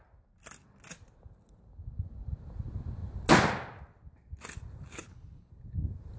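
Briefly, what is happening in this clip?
Mossberg 500 pump-action shotgun firing slugs.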